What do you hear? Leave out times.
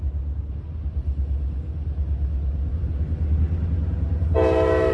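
Diesel freight locomotives approaching with a low engine rumble that builds as they draw close.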